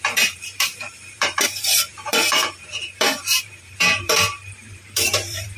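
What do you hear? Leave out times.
Metal spoon scraping and clinking against a steel bowl and a metal kadhai as crumbled khoya is scraped out of the bowl into the pan.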